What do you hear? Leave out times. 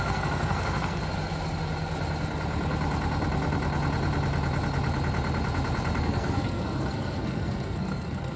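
Eicher 364NC tractor's diesel engine running steadily as the tractor drives slowly.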